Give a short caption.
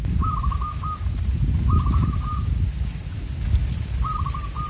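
Zebra dove (perkutut) cooing in repeated short phrases.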